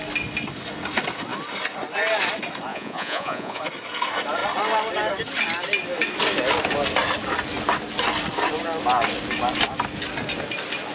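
Several people talking at once in the background, with scattered short knocks and clicks and a faint steady hum.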